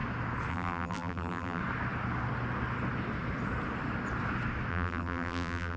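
Steady outdoor background noise: an even hiss with a constant low hum underneath, and a couple of faint clicks.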